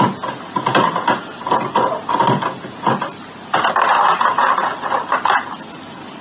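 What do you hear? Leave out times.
A front door being unlocked and unbolted.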